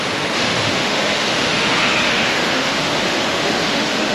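Steady rushing of moving water, an even hiss with no breaks.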